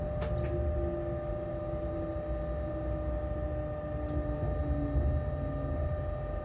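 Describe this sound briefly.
Inside the cab of a locomotive running light: a steady low rumble and hum from the moving locomotive.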